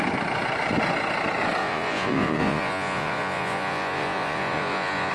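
Backhoe loader's diesel engine running steadily, with a sharp knock about a second in and a short patch of louder knocks a little after two seconds.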